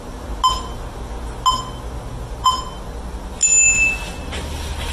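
Countdown timer beeps: three short beeps a second apart, then one longer, higher beep that marks the end of the timed interval.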